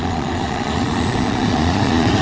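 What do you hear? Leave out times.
MAZ timber truck's diesel engine running at low revs as the loaded truck moves slowly, a steady low hum with a faint high whine that slowly rises and falls.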